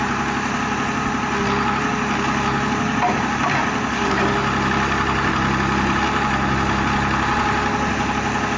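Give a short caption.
Rottne F13-C forwarder's 220 hp diesel engine running steadily while its crane works, with a few short knocks and clunks as logs are handled in the grapple.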